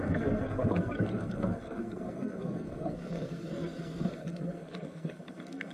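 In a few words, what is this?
underwater bubbles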